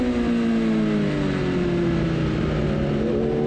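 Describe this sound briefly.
Sportbike engine running hard.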